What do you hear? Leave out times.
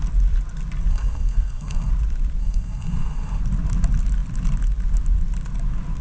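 Wind buffeting the microphone of a skier's action camera during a descent through deep powder: a steady low rumble. Several sharp clicks break through it.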